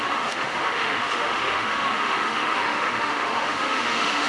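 Johnson-Evinrude outboard motor running steadily, just after firing right up on a weak battery wired through long cables.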